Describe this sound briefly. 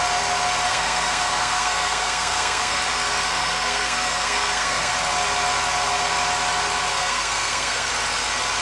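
Home-movie film projector running: a steady motor whir with a thin whine that fades in and out.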